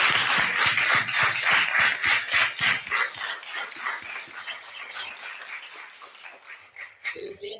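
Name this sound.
applause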